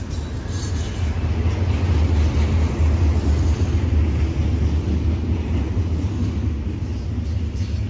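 Freight train's loaded container well cars rolling past: a loud, steady deep rumble of steel wheels on rail.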